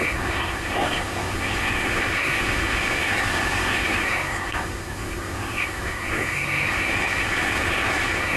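Wind rushing over an action camera's microphone in paraglider flight, a steady low rumble. A thin high whistle comes and goes several times over it.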